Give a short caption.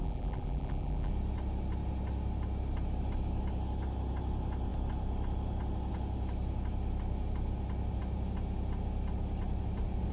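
Steady engine and road noise heard from inside a vehicle's cab while driving on a highway: a constant heavy low rumble with little change.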